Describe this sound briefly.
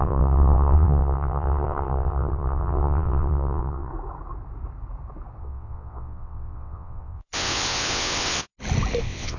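Water lapping and sloshing around a float tube.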